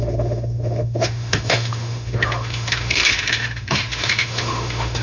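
Close-miked ASMR trigger sounds: sharp clicks and taps on small hard objects, mixed with scratchy rustling, over a steady low hum. The loudest is a single sharp click a little under one and a half seconds in.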